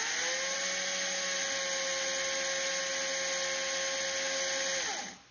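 Wild Badger CSB40U 40 V brushless cordless chainsaw running with no load: the motor finishes spinning up, holds a steady whine at full chain speed, then winds down and stops about four and a half seconds in, with a small click near the end. The chain is being run to check that the automatic oiler slings bar oil off the chain.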